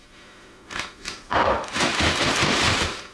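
Plastic zip-top bag crinkling and rustling as powdered sugar is tipped into it from a glass measuring cup over chocolate-coated cereal. It comes as a close run of light crinkles and ticks, starting about a second in and lasting about two seconds.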